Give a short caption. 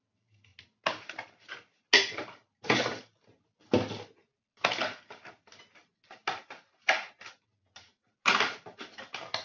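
Paper and cardboard packaging being handled and unwrapped by hand.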